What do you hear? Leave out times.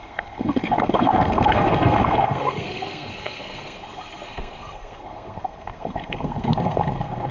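Scuba diver breathing underwater through a regulator.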